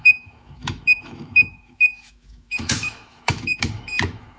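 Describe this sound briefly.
Circuit breaker finder's handheld receiver beeping as it is passed over the breakers in a panel.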